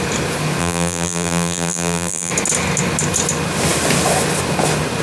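Light clicks and taps of a small plastic transmission wiring connector being handled, with a quick cluster of sharper clicks about two seconds in.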